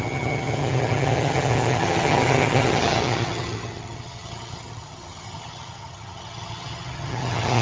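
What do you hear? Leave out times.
High Speed Train with Class 43 diesel power cars at each end passing through the platform.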